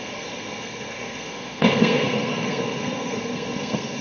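A distant aerial firework shell bursts with one sharp bang about one and a half seconds in. A smaller crack follows, and a rumbling tail dies away.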